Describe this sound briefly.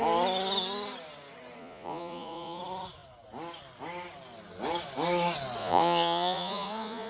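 1/5-scale RC racing trucks' small two-stroke petrol engines revving up and down under throttle, the pitch climbing and dropping again and again as several trucks race.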